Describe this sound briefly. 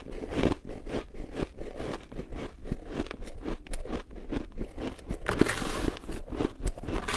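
Close-miked crunching and chewing of shaved ice, a dense run of small quick crackles.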